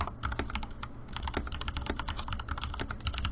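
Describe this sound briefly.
Fast, continuous typing on a 60% custom mechanical keyboard with lubed Gateron Yellow linear switches and PBT keycaps, on an aluminium plate in a clear plastic case: a rapid, uneven stream of key clacks.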